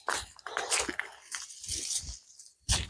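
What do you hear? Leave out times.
Footsteps crunching through dry leaf litter and twigs on a forest path.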